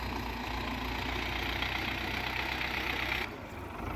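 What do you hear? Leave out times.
Belarus tractor's diesel engine running steadily, the note dipping and changing briefly a few times.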